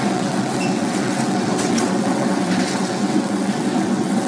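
Automated tunnel car wash machinery running: a steady rumble with an even hiss above it.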